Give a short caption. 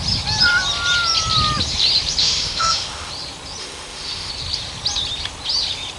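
Many small birds chirping and calling from the wooded hillside.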